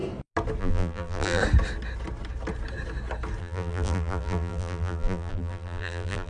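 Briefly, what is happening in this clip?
A cat pawing and scrabbling at a window pane: scattered short scratchy taps over a low rumble.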